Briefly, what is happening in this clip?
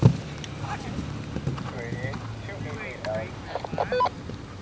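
A horse galloping on turf.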